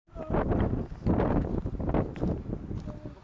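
Wind buffeting the camera's microphone: loud low rumbling gusts that surge three times, starting abruptly after a moment of dead silence near the start.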